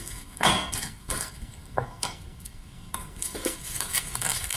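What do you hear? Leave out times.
Plastic cling film crinkling and rustling in irregular spurts as hands press and shift slices of crustless sandwich bread laid on it.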